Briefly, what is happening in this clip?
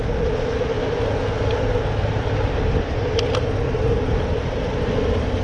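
Steady urban road traffic: a continuous wash of engine and tyre noise.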